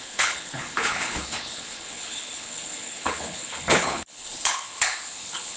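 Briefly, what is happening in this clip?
Wooden spoon stirring beef and spices in an aluminium pressure cooker, knocking against the pot several times, over the steady sizzle of the meat frying.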